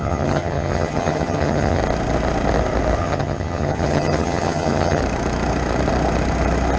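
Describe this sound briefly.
Mini bike's small engine running steadily as it rides along, mixed with wind on the camera's microphone.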